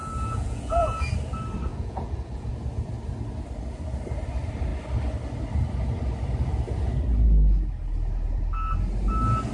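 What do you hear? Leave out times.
Volvo EC210 excavator's travel alarm beeping repeatedly over its running diesel engine, heard from inside the cab.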